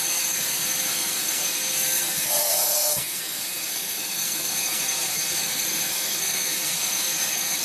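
Wet/dry vacuum cleaner running steadily, with a thin high whine over its motor noise. About two seconds in, a louder hissing rush lasts under a second and ends in a sharp click.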